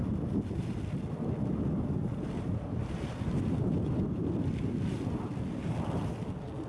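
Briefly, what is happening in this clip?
Wind rumbling on the microphone, mixed with the rustle of a plastic tarp being draped and spread over a ridgeline.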